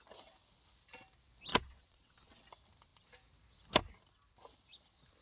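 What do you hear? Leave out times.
Hoe blade chopping into dry, grassy soil, a dozen or so sharp strikes.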